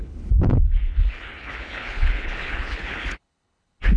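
Audience applauding after a loud thump about half a second in; the applause cuts off abruptly near the end.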